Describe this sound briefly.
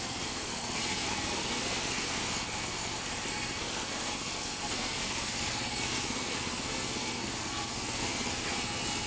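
Band sawmill running steadily while it saws Merkus pine logs into slabs and boards.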